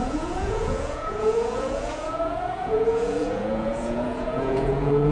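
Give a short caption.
Nagoya subway 5050-series train accelerating on its GTO-VVVF inverter, which still runs its original, unmodified software: several tones rise steadily in pitch, stepping up in stages, as the train gathers speed.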